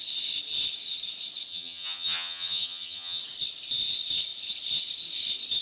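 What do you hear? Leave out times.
A loud, steady high-pitched whine with brief crackling clicks over it.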